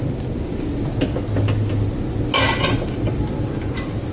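Cooking spoon stirring thick carrot halwa in an aluminium pot, with light ticks of the spoon on the pot and one sharp metallic clink about two and a half seconds in.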